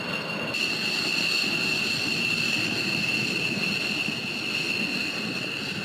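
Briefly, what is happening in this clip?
Military jet engines on the runway: a C-17 cargo jet climbing out.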